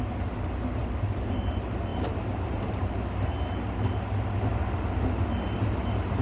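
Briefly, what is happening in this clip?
A diesel railcar running along the line, heard from on board: a steady low engine drone mixed with wheel and rail noise.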